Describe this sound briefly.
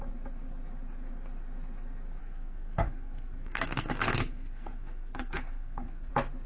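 A deck of tarot cards being shuffled by hand, in scattered short bursts of riffling and card snaps.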